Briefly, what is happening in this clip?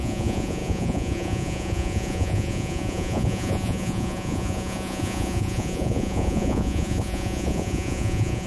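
Outboard motor of a small inflatable boat running at a steady drone while under way at sea, with the rush of water and wind around the hull.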